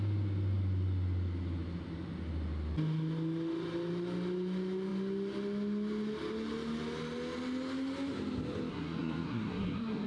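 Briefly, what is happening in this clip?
Turbocharged engine of a Mk2 VW Golf running on a chassis dyno under ECU tuning.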